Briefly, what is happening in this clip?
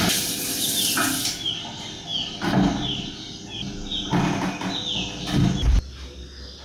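Bathroom washbasin tap running and water splashing as someone washes at the sink.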